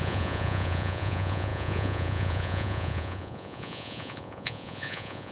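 Boat motor running with a steady low hum while the boat is held in position to anchor. The hum drops away about three seconds in, leaving a softer rush of water and wind.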